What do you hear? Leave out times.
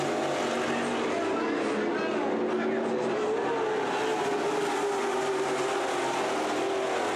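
A field of WISSOTA Super Stock dirt-track race cars running under power, their V8 engines a continuous loud drone whose pitch wavers up and down as the cars work around the oval.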